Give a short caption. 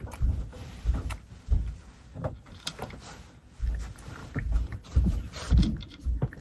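A cat eating small pieces of dry food from a wooden tray: irregular chewing and crunching clicks, with soft knocks now and then.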